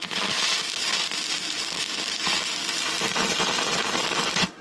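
MIG welder arc crackling steadily as a nut is welded onto a steel bolt, cutting off suddenly near the end.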